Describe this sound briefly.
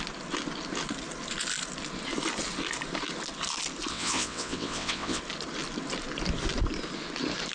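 A crisp tortilla, fried golden in the fat left from frying fish, being bitten and chewed close to the microphone: many irregular crunches.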